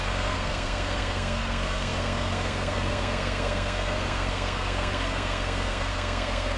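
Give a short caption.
BMW R1250GS Adventure's boxer-twin engine running steadily while riding, with wind and road noise.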